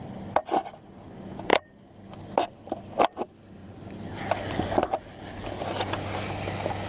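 Metal knocks and clanks of hands and boots on a steel grain bin's ladder during the climb, over a steady engine hum from the machinery running the grain auger. Near the end a rushing noise builds and then cuts off suddenly.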